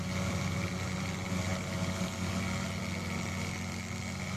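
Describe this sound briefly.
Small single-cylinder motorcycle engine held at steady high revs while the bike lies on its side with its rear wheel spinning, a continuous even note.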